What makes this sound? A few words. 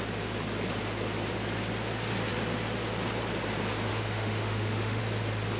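engine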